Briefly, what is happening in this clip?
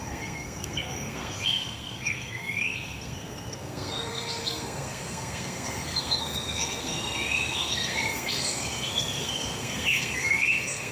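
Tropical rainforest chorus.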